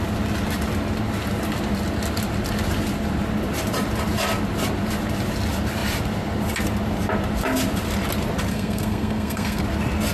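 A few short clicks and squeaks as the electrical pass-through connector of a Ford 6R80 transmission is pushed and twisted into its bore in the transmission case, over a steady low hum.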